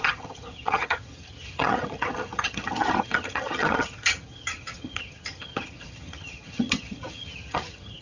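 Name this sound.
rooster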